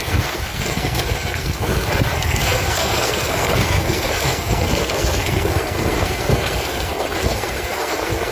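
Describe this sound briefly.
Wind and choppy lake water lapping at the shore, a steady rushing hiss.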